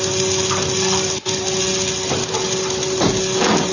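Metal fabrication shop noise: a steady machine hum under a constant hiss, with several short knocks in the second half.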